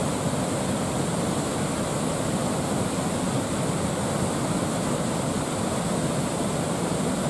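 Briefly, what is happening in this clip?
A waterfall rushing steadily, heard at close range: white water pouring over a rock ledge into a churning pool, an unbroken roar without change.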